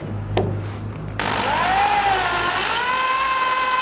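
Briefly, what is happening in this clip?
Electric drill with a titanium bit drilling out a broken, rust-seized stainless bolt in the steel body of a 1982 Land Rover Series III. After a few light clicks.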